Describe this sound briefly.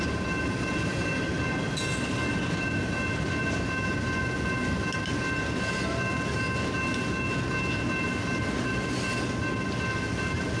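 Double-stack intermodal container train rolling past: a steady rumble of steel wheels on the rails, with a steady high squeal held over it and a few scattered clanks.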